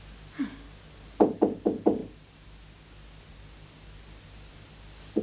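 Knuckles knocking on a door: four quick knocks about one and a half seconds in, then a second run of knocks starting just before the end.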